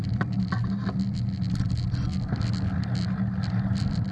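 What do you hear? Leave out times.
Mountain bike rolling fast along a packed dirt trail, heard from a camera riding on the bike or rider: a steady low rumble of tyres and rushing air, with scattered rattles and clicks as it goes over bumps.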